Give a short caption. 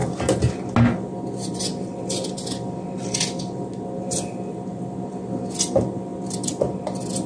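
Kitchen knife slicing a peeled potato into cubes held in the hand, a string of short crisp cutting strokes.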